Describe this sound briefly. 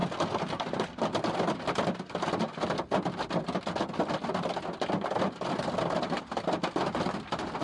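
Hail drumming on a car's roof and windscreen, heard from inside the car.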